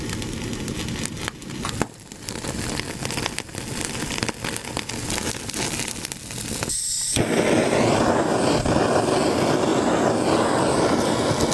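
Salmon and sea bream heads crackling and popping as they grill over a gas burner's flame. About seven seconds in, a steady hissing rush takes over: a butane kitchen torch searing the grilled salmon head.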